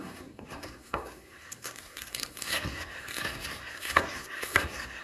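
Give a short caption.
Chef's knife chopping crisp cooked bacon on a bamboo cutting board: a run of irregular crunching cuts, with the blade knocking on the wood.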